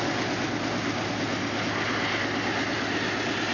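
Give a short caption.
Freight train led by CSX diesel locomotives passing at close range, engines running and wheels rolling on the rails, with covered hopper cars following. The sound is loud and steady throughout.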